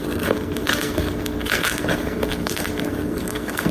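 Rustling, crinkling handling noise from a sneaker's strap and upper being worked by hand, with short scattered scrapes as a strap is pushed through a loop.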